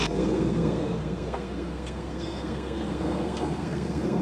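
Boeing 737-200's Pratt & Whitney JT8D jet engines heard as a steady, low rumble from the airliner passing overhead. A high whine cuts off just after the start, and a short bird-like chirp comes about halfway through.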